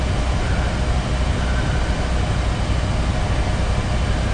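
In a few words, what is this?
computer mouse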